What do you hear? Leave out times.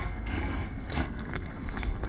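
Slurping hot seafood soup noodles from a bowl and chewing.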